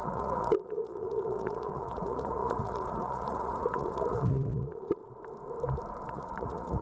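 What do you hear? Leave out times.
Underwater sound picked up by a camera just below the surface.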